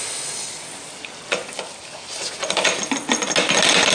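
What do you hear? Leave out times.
Hodgdon Titegroup smokeless powder poured from its jug into the clear plastic hopper of an RCBS Uniflow powder measure.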